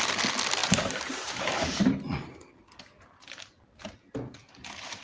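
Plastic wrapping sheet rustling and crinkling as the cardboard box is handled, for about two seconds, then scattered light taps and clicks of cardboard and packing.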